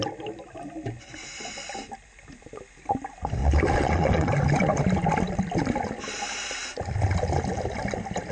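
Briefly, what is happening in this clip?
Diver breathing through a regulator underwater.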